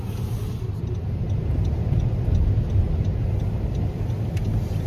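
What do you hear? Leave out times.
Car cabin noise while driving: a steady low rumble of the engine and tyres on the road, heard from inside the moving car.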